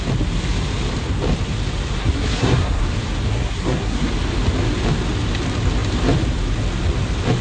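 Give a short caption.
Heavy rain beating on a car's windshield and roof, heard from inside the car as it drives through flooded streets, over a steady low rumble.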